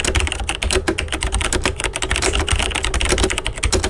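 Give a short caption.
Fast, continuous typing on a Logitech G613 wireless mechanical keyboard with Romer-G switches: a dense stream of key clicks at about 86 words per minute, broken by a few brief pauses.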